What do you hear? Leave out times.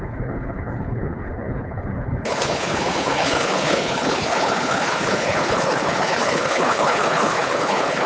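Blowtorch flame running steadily against a block of dry ice.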